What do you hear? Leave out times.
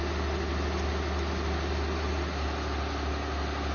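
Tata Hitachi EX200LC crawler excavator's diesel engine running steadily as the machine tracks up the ramp onto a truck's flat deck.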